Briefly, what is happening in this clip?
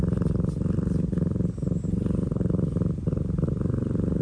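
Black-and-white cat purring loud and steady while being stroked, a big, continuous purr.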